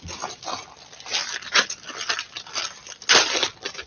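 Clear plastic bag crinkling and rustling as it is pulled open around a pair of leggings, with one sharp, louder crackle about three seconds in.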